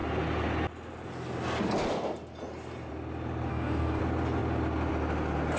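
Truck engine running under load and growing steadily louder as it pulls the trailer out from under the tractor. There is a short rough rumble about one and a half seconds in.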